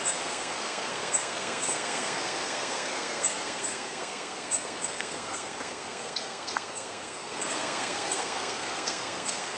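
Forest ambience: a steady rustling hiss with faint, very high-pitched short chirps repeating irregularly, one or two a second.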